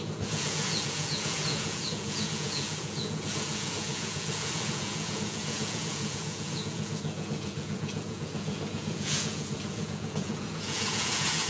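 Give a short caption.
A steady machine drone with a strong hiss, an engine or motor running without a break.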